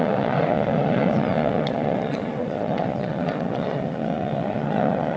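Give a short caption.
Referee's whistle.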